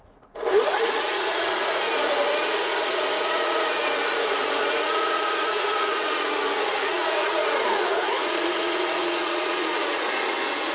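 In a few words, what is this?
chainsaw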